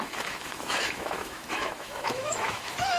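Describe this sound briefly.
A puppy whimpering: a few short squeaks.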